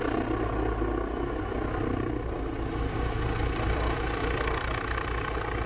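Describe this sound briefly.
Attack helicopter flying a display pass, its rotor and turbine engines running in a steady, continuous drone.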